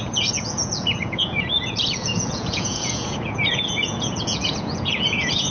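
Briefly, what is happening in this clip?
Songbirds chirping and singing, many short calls and trills overlapping without a break, over a steady low background rush.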